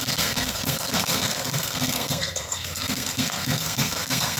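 A fork beating eggs, sugar and oil in a ceramic bowl: rapid, light clicking taps of the fork against the bowl.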